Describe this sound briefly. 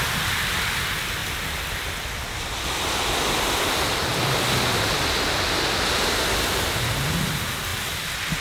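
Sea surf washing onto the shore, a continuous rush that swells and eases, with wind rumbling on the microphone.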